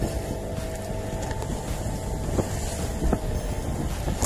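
Small fishing boat's motor running steadily underway, with wind buffeting the microphone and water rushing along the hull. A sharp knock comes near the end.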